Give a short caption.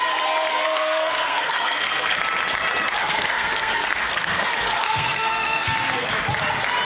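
Basketball being dribbled and bounced on a wooden gym floor during play, with players' voices calling out over it.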